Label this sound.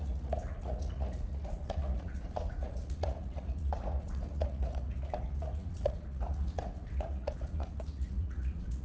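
horse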